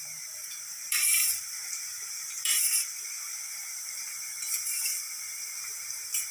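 Oil sizzling steadily as a batch of dough chips deep-fries in a pan. Sharp scrapes and clinks of a metal knife against a steel perforated ladle sound about one and two and a half seconds in, with fainter ones later.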